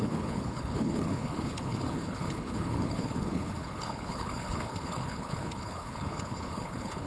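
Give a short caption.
Wind buffeting the microphone of a handlebar-mounted GoPro Hero 2 on a moving bicycle.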